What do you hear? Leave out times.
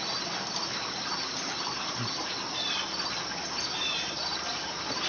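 Steady outdoor insect chorus.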